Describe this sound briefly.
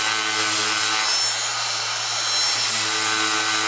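Random orbital sander sanding paint and primer on a cracked plastic car bumper, working down to the bare plastic. It runs with a steady whine over a low hum, and the whine breaks off briefly and changes pitch a few times.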